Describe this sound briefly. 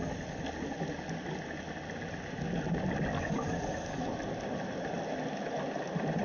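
Scuba diver breathing through a regulator underwater.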